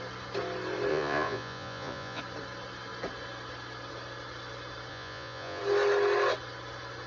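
Belt-driven electric wood lathe running with a steady hum while a hand-held turning tool cuts a spinning wooden molinillo, giving short scraping cuts near the start and one loud half-second cut about six seconds in.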